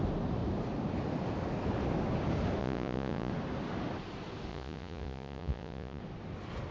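Surf breaking and washing up a sandy beach, with wind buffeting the microphone. One short knock stands out late on.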